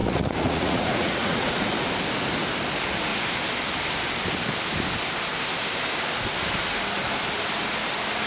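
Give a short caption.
Steady heavy rain during a thunderstorm, with two long rolls of thunder.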